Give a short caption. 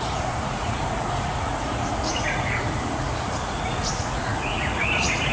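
Outdoor ambience.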